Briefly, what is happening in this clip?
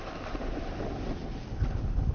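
Wind buffeting the microphone of a camera carried by a rider sliding down a groomed snow track, a steady low rush.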